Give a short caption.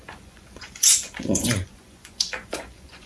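Wet eating sounds of a person sucking and biting at a seafood shell to work the last bit of meat off.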